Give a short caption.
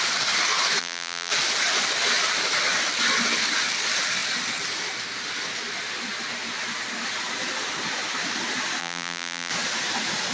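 Electric O-gauge model freight train running on three-rail track.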